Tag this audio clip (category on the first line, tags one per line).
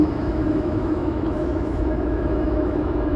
Sound effects > Vehicles
tramway
vehicle